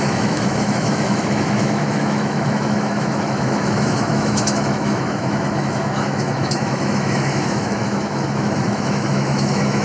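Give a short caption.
Inside an intercity bus cruising at highway speed: a steady low engine drone mixed with tyre and road noise.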